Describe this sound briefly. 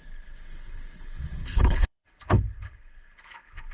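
Knocks and handling noise.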